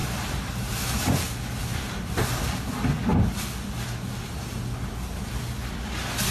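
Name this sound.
knocks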